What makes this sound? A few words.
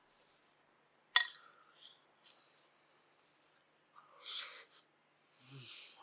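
spoon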